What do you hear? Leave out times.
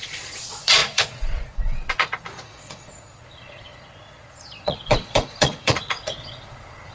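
Handling noise from a steel tape measure being worked across a wooden bed frame.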